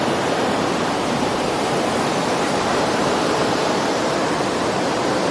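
Steady rushing noise of sea surf on the shore, even and unbroken.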